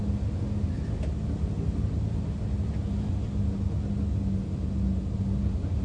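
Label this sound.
vehicle interior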